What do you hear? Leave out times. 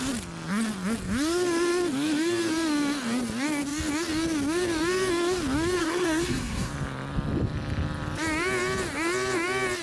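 Small petrol engine of power lawn equipment running, its pitch wavering up and down throughout as the engine speed shifts, with a few short dips.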